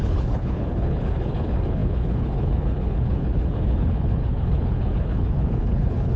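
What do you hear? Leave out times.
Airboat's engine and propeller running steadily under way, heard from aboard as a loud, continuous drone.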